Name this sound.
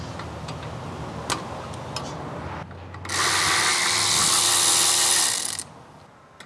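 power ratchet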